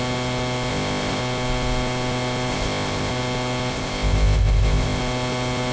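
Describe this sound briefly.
Steady, faint electrical hum, a mains hum in the recording.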